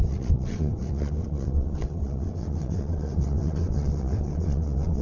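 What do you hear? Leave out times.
Paintbrush rubbing over weathered wooden shingles in repeated strokes, with small ticks of the brush and handle against the wood over a steady low rumble.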